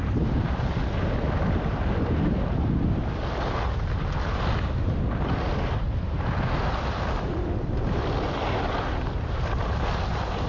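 Wind rushing over the microphone of a camera carried while skiing downhill. From about three seconds in, the scraping hiss of skis on snow swells and fades about once a second, turn after turn.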